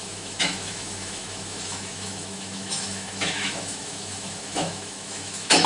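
Steel slotted spoon clinking and scraping against a steel frying pan while bread pieces are turned in hot ghee: a few light clicks, then a quick cluster of clatter near the end, over a steady low hum.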